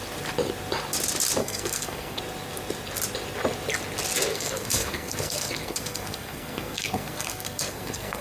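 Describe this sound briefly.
Close-miked chewing and mouth sounds of a person eating jollof rice by hand, with irregular wet clicks and small crunches.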